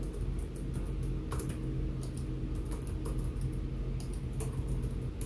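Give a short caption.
Typing on a computer keyboard: irregular runs of keystrokes over a steady low hum.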